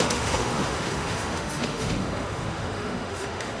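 Busy street ambience: steady traffic noise with people's voices mixed in. It starts suddenly, straight after a cut.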